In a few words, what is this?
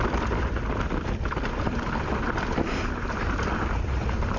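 mountain bike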